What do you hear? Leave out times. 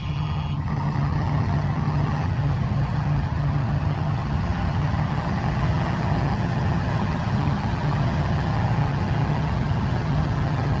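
Heavy diesel engines of a backhoe loader and a crane truck running in a steady deep drone.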